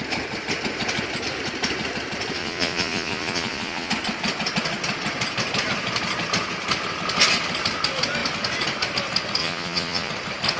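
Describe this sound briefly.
Several vintage single-cylinder stationary engines running at once, a dense, steady patter of exhaust beats and knocks.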